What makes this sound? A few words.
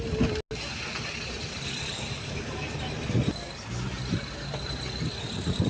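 vehicle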